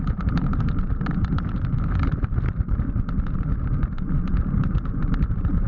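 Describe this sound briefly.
Steady rush of wind on the microphone with tyre and drivetrain noise from a racing bicycle being ridden fast, a continuous loud rumble with a faint steady hum above it.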